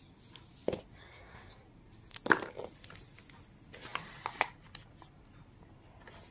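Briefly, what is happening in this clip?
Handling noises of small plastic craft buttons in a gloved hand: scattered rustles with a few sharp taps and clicks.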